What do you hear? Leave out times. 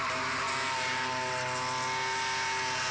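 BMW E30's engine running with a steady drone as the car circles.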